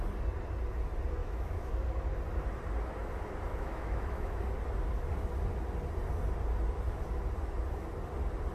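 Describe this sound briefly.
Interior of a Calgary light-rail car in motion: a steady low rumble of wheels and running gear.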